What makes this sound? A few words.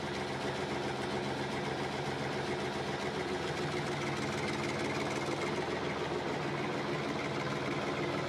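engine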